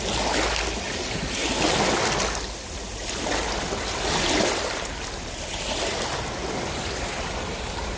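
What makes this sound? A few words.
water splashing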